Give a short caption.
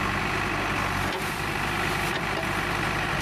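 JCB 3DX backhoe loader's diesel engine running steadily under load as the backhoe arm digs, with occasional sharp cracks of banana stems and debris being crushed and torn out.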